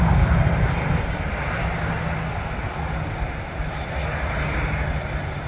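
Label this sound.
jet airliner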